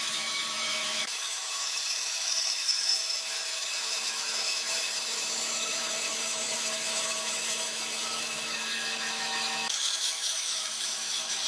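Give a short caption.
Band saw running and cutting through a thick wooden board: a steady motor hum under the continuous hiss and rasp of the blade in the wood.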